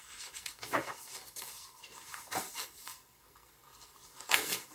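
Pages of a hardback picture book being turned and handled: a few soft, brief paper rustles.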